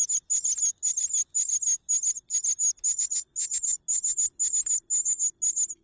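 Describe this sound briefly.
Nestling birds begging with rapid, high-pitched cheeping over a steady high trill.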